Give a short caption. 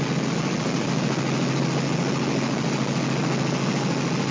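Light helicopter's engine and rotor running steadily in flight, heard inside the cabin: a loud, unchanging drone with a constant low hum under a wide rushing noise.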